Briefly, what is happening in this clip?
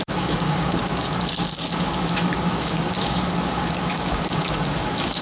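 Loose coloured sand being shaken off a sand-art card.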